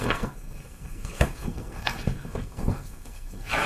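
A paperback picture book being handled and opened: scattered light taps and paper rustles, with a louder rustle of turning pages near the end.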